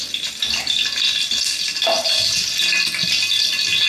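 Hot rendered duck fat sizzling steadily in a skillet fresh from the oven as duck thighs are lifted out with tongs, with a few dull low knocks from the pan and tongs being handled.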